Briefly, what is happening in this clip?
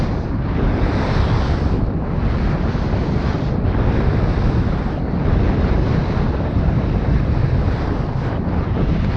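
Wind buffeting the microphone at skiing speed.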